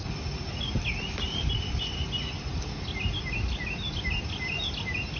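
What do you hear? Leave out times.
Small birds chirping in quick repeated runs of short notes over a low, steady outdoor rumble.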